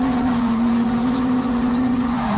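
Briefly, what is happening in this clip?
Nissan 350Z drift car's engine held at high, near-steady revs through long slides, the revs dropping briefly and climbing back several times, with tyres squealing throughout.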